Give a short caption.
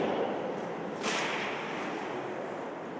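Four sharp knocks and thuds ring out over a steady background of noise in a large hall.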